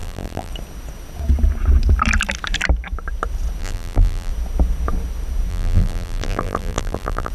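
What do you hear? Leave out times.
Muffled underwater sound from a submerged camera's microphone.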